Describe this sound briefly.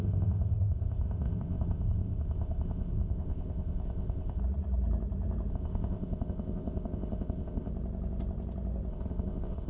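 Car engine running: a deep low rumble.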